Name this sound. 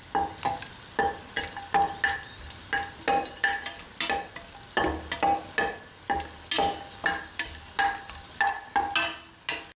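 spatula on pan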